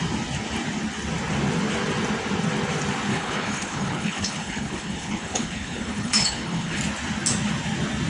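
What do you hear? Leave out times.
A steel ladle clinking against the rim of a steel pot, a handful of sharp knocks, over the steady bubbling of water at a rolling boil.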